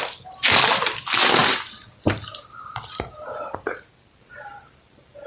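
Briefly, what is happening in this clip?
Footsteps crunching on dry leaves and dead palm fronds on concrete steps.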